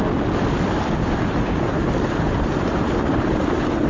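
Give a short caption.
A sled sliding down a packed-snow track: a continuous, steady scraping rush of the sled over the snow, mixed with wind blowing on the phone's microphone.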